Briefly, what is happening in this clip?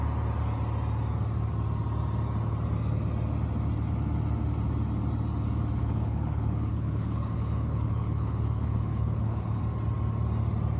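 Piper Dakota's six-cylinder Lycoming O-540 engine and propeller droning steadily in flight, heard inside the cabin.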